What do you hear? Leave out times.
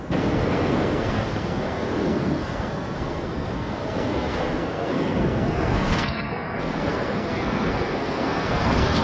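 Whitewater rapids rushing and splashing around a kayak, heard close up from the paddler's camera, with water and wind buffeting the microphone.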